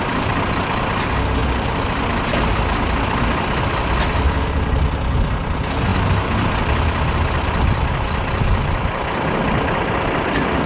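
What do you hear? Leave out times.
Renault Kerax 380 DXI truck's six-cylinder diesel engine running steadily, powering the hydraulics of its Palfinger PK16001-K loader crane as the boom is moved. A faint whine rises and falls a few times over the engine, and there are a few short clicks.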